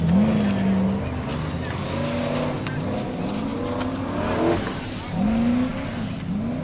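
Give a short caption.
Formula Offroad buggy's engine revving hard, its pitch swinging rapidly up and down as the driver blips the throttle, while the buggy claws up a steep dirt hill with its tyres spinning.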